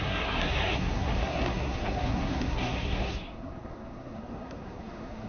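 Outdoor noise at a wildfire: a steady low rumble with faint, indistinct voices. About three and a half seconds in it cuts abruptly to a quieter, even hiss.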